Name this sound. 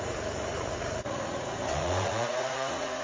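tiller engine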